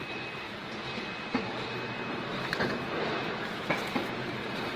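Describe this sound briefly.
Manual-feed corrugated carton die-cutting and creasing machine running: a steady mechanical noise with a thin high whine, broken by irregular sharp clanks and clicks.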